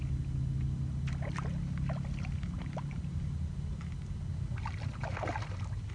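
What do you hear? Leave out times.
Steady low drone of a running motor, with a few brief higher sounds over it.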